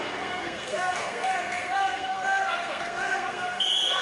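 Several voices shouting over one another in a large, echoing hall, from coaches and spectators. Near the end a referee's whistle gives a sharp, steady blast.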